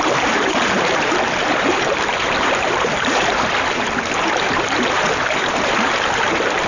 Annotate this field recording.
Close-up recording of Vilnelė river shore. Recorded with ZOOM H5.